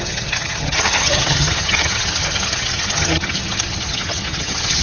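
Semolina-coated fish sizzling as they are laid into hot oil in a non-stick frying pan. The sizzle gets suddenly louder about a second in.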